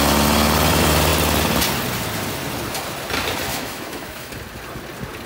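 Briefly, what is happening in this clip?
Engine of the concrete-lift machine running.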